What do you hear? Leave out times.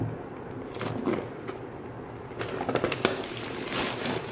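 Clear plastic shrink-wrap being slit and peeled off a cardboard box, crinkling and crackling in irregular bursts with small knocks of hands and a knife against the box.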